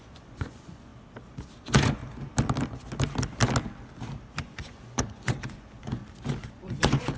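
Irregular knocks and thumps on a plastic water tank and its lid, starting about two seconds in.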